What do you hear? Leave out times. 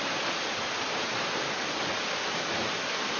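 A waterfall's falling water, making a loud, steady rush that does not change.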